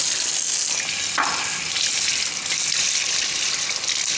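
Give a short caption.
Tap water running into a kitchen sink while dishes are scrubbed with a sponge.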